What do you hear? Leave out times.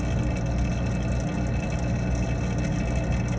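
Steady mechanical hum of a pond pump, heard underwater: a low rumble with several fixed tones above it, unchanging throughout.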